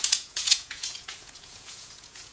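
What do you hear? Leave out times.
Samoyed puppies at play: an uneven run of quick sharp clicks and scratches from paws and claws scrabbling on the floor and rug.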